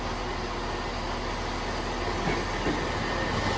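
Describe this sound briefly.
Southeastern Class 375 Electrostar electric multiple unit pulling away and accelerating past.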